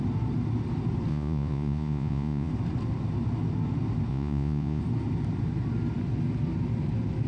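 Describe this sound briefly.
Steady low cabin drone inside a Boeing 777-300ER airliner in flight, heard at a window seat over the wing. It is an even rumble of engines and airflow with no change in pitch or level.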